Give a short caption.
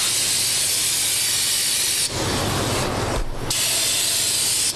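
Air-powered undercoating spray gun and wand hissing steadily as it sprays Fluid Film oil.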